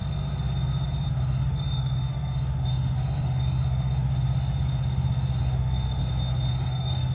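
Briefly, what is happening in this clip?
Norfolk Southern freight train's diesel locomotives rumbling steadily on the grade, slowly growing louder, with a steady high-pitched tone, typical of wheel squeal on a tight curve, throughout.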